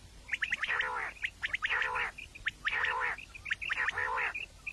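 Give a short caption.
Female common quail calling.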